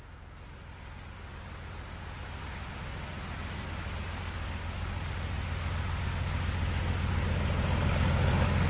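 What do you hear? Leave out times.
Class 31 diesel locomotive, its English Electric V12 engine running under power, approaching and passing.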